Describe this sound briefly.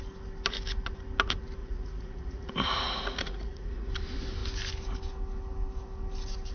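Hand tools clicking and scraping on metal as the injector control rack adjusting screws of a Detroit Diesel 2-71 are worked, with sharp clicks and a few short scraping rasps over a steady low hum.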